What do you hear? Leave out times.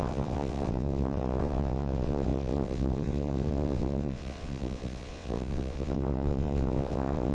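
Strong wind buffeting the microphone in a heavy low rumble, over surf from a rough sea breaking on a sandy beach.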